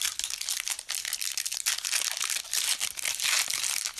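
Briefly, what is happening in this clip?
Wrapper of a Panini Excalibur basketball card pack being torn open by hand and crinkled.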